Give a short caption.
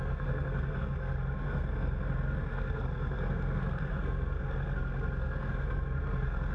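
Motorcycle engines idling steadily while stopped, a low even running with no revving.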